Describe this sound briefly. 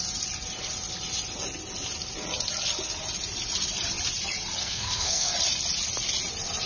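Thin jet of water from a homemade 12 V DC pump spraying onto a motorcycle's engine casing, stand and wheel and splashing onto wet ground: a steady hiss.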